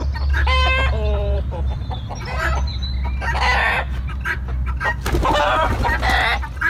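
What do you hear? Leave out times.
A flock of free-range chickens clucking and calling as they gather to fly up to roost.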